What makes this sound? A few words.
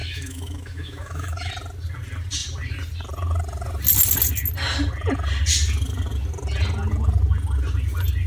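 cat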